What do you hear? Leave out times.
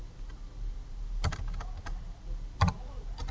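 Computer keyboard being typed on: short clicks in small irregular bursts with pauses between, as a few words are typed, backspaced and retyped.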